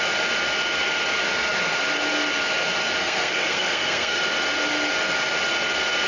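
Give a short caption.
Tronxy CRUX 1 3D printer running.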